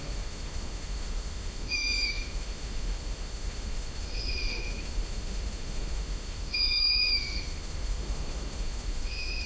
Winkel, Kleinzerlang, Deutschland - night ambience, crickets, owls, a donkey
village Kleinzerlang, night ambience, owl calls (Asio otus), unreal scream of a donkey at 1:20, an unidentified animal strolling in the grass nearby, could be a raccoon or badger... and some digesting sounds of the recordist... noisy recording, slightly surpressed in audacity
(Sony PCM D50, Primo EM172)